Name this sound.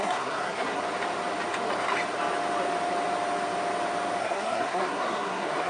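factory machinery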